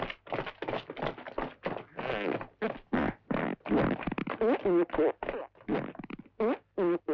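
A rapid string of comic fart noises, one after another with short breaks between them.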